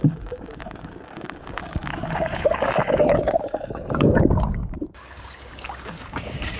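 Muffled underwater gurgling and bubbling with scattered clicks from a spearfisher swimming. Near the end the sound suddenly opens out as it comes above the surface, with water splashing.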